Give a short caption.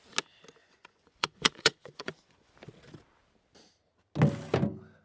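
A plastic hard-shell case being shut and latched: a run of sharp separate clicks and snaps as the lid closes and the front latches are pressed home.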